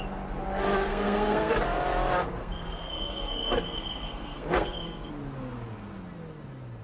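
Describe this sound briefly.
Ferrari 458 Speciale's naturally aspirated V8 through an aftermarket Fi exhaust, heard from inside the cabin under hard driving.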